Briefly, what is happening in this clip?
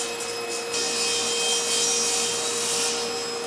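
Handheld router running at speed with a steady high whine while cutting half-blind dovetails in drawer stock along a dovetail jig.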